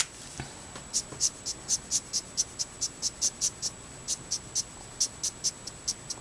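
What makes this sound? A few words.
marker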